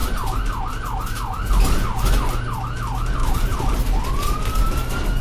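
A siren sounding in a fast up-and-down yelp, about three sweeps a second, that changes about three and a half seconds in to one slow rising wail.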